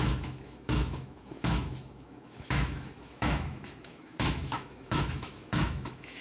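A small football being bounced by hand on a hard floor: about ten bounces at an uneven pace, a little under one a second, each a sharp thud with a short ringing tail.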